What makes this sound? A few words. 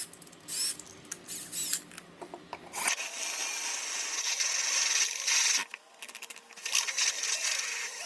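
drill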